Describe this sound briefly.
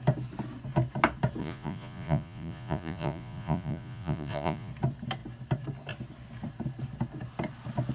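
Hand-cranked Brother Standard drum carder turning with fine carding cloth, wool feeding through its drums with a rapid, uneven ticking and rubbing.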